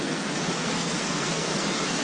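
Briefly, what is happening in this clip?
Steady wash of gentle sea water lapping against a rocky shore and seawall, a continuous even hiss with no distinct events.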